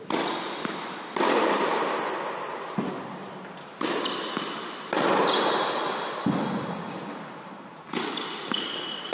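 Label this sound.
tennis ball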